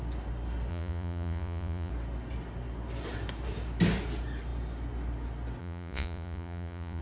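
A metal spoon spreading and patting a buttered biscuit-crumb topping in a small metal cake pan: a soft scrape, then a knock against the pan about halfway through and a lighter tap a couple of seconds later, over a steady low hum.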